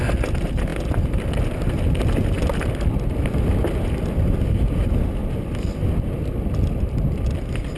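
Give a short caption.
Mountain bike riding along a dirt singletrack: steady wind buffeting on the camera microphone over tyre noise, with scattered clicks and knocks from the bike rattling over bumps.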